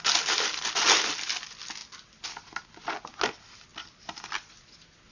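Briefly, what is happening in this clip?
Clear plastic packaging crinkling and rustling as it is handled and peeled off a folded mesh rug pad. The crinkling is dense and continuous.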